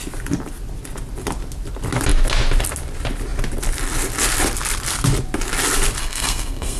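Crinkly packing paper being crumpled and pulled out from inside a new leather handbag, crackling irregularly, with a dull thump about two seconds in as the bag is handled.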